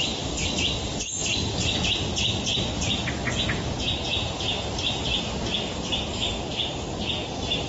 Soundscapes > Nature
iPhone 16 stereo recording of quiet woods with some birds, wind through trees/foliage.